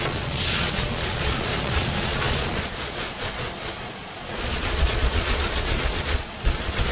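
Hands rolling wet, soapy wool back and forth on a terry towel, a soft rapid rubbing as the fibres are wet-felted into a cord. The rubbing dips into a short lull about halfway through, then picks up again.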